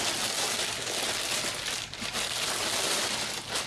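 Clear plastic bag crinkling steadily as it is handled and pulled off a boxed mirror, with a short lull about halfway through.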